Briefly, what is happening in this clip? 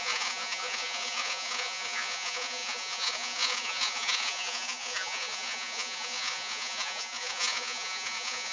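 Rotary wire brush wheel spinning on a machine spindle, scouring carbon deposits off cylinder-head camshaft bearing caps. A steady hiss of bristles on metal runs over the motor's steady hum.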